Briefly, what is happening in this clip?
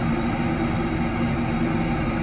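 Steady mechanical hum of a restaurant dining room.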